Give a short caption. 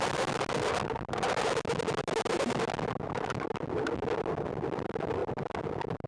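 Rushing water of river rapids heard through a camera held underwater: a loud, continuous churning noise.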